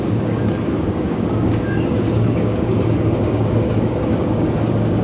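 Steady low hum and rumble of supermarket background noise, with no distinct events.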